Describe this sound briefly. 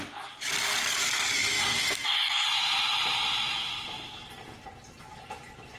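Battery-powered Trackmaster toy engine's motor and gears whirring as it runs on plastic track, with a faint whine.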